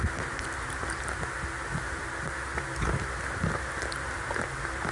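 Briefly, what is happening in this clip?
Chewing picked up close on a headset boom microphone: irregular soft low thumps with small mouth clicks.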